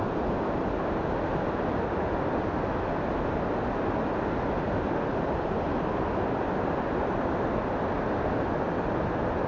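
A steady, even rush of river water over rocky shoals.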